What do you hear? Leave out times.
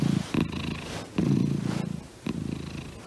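Scottish Fold cat purring steadily.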